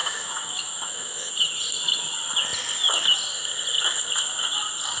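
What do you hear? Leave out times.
Outdoor ambience: a steady high-pitched insect buzz with short bird chirps over it, and a few soft clicks.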